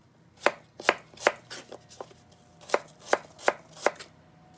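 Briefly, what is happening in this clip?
Kitchen knife slicing an apple thinly, the blade knocking on a plastic cutting board in quick runs of four or five chops with short pauses between.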